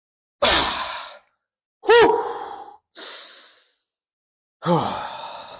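A man's forceful, effortful exhalations during dumbbell reps: four short breaths a second or so apart, the voiced ones falling in pitch.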